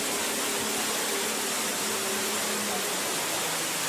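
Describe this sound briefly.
A tour boat's engine drones under a steady rushing noise of wind and water.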